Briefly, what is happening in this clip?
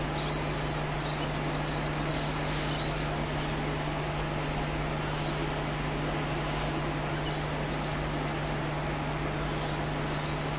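X'trapolis 100 electric train approaching on curved track.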